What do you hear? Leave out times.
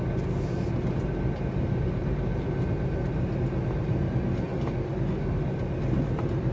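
Delivery lorry's diesel engine running steadily at low road speed, heard from inside the cab.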